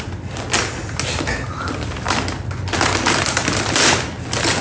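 Gift wrapping paper crinkling and tearing as a present is unwrapped by hand: a run of sharp crackles, the loudest about four seconds in.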